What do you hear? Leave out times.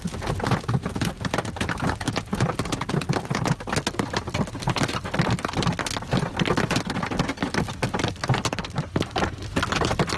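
Hail pelting a corrugated translucent patio roof in a dense clatter.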